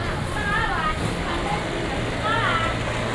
Caishi St., Changhua City - walking in the Street
Walking in the market, walking in the Street
Changhua County, Taiwan, 19 January 2017